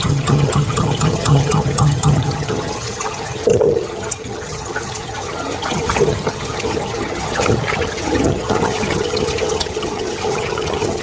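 Water running and trickling steadily, with scattered clicks early on and one loud knock about three seconds in.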